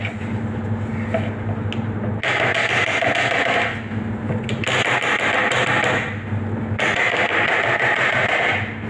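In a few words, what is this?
wire rack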